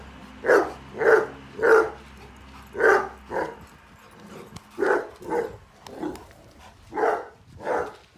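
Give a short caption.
A dog barking over and over: a few barks first.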